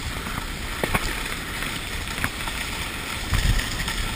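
Snowboard sliding and carving on snow: a steady scraping hiss with low rumble, with a couple of faint clicks.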